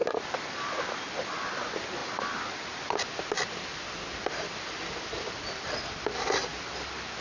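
Kitchen knife working fruit on a wooden cutting board: irregular sharp knocks and scrapes, a quick cluster at the start and a few single taps after, as papaya seeds are scraped out and a green banana is trimmed.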